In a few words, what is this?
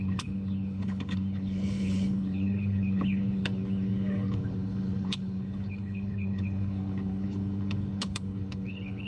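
motor hum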